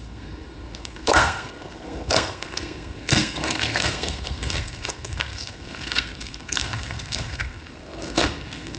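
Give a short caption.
Hands squishing, stretching and kneading clear slime mixed with foam beads and glitter: irregular sticky crackling and tearing sounds.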